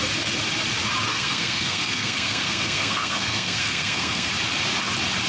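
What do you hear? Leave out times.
Vegetable peeler scraping strips off a cucumber, with small clicks and scrapes from the handling, over a steady hiss of background noise.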